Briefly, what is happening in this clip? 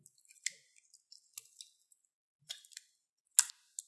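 Pearly green slime squeezed and worked in a hand, giving sticky squishes and quick crackling pops.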